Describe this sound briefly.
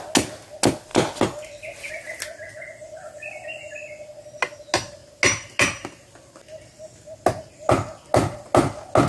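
Machete blade chopping a wooden stick.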